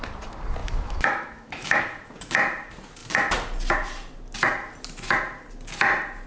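Knife chopping an onion on a wooden cutting board: about eight evenly spaced strokes, roughly one every two-thirds of a second, starting about half a second in.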